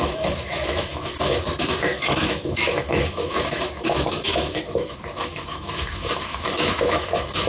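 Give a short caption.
Small wire whisk stirring thickened custard in a stainless steel pot, its wires tapping and scraping against the pot's sides and bottom in quick, irregular light clicks.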